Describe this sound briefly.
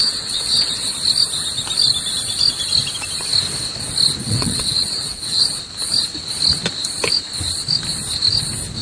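Night insects, crickets among them, chirping steadily.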